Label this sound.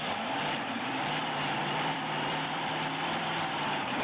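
dragster engine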